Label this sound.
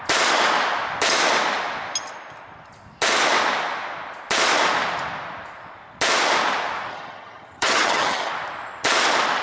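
pistol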